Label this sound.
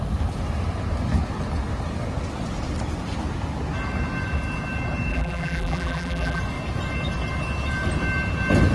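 crossing bell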